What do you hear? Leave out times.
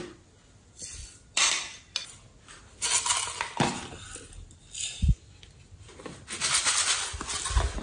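Plastic cosmetic containers clicking and tapping against a glass dish as glitter, sequins and eye shadow are shaken and knocked out onto slime. The sound is irregular clinks and short rattling bursts with pauses between them.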